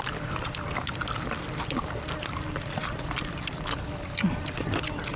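Eating sounds: crispy battered fried chicken feet being broken apart by hand and chewed, a run of small, irregular crunches and clicks.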